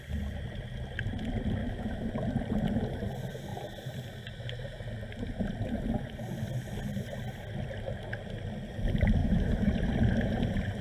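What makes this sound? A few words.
scuba bubbles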